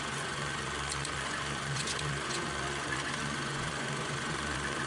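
Super 8 film projector running: a steady mechanical whirr with a low hum, and a few sharp clicks between about one and two and a half seconds in.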